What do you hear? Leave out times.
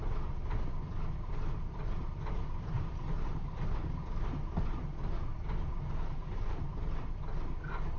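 1959 Bedford SB1 bus engine running, heard from inside the passenger saloon as the bus is driven slowly.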